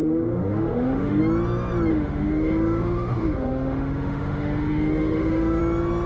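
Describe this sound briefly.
Tuned 500 hp Audi A6 on E85 making a full-throttle launch from a standstill, heard from inside the cabin.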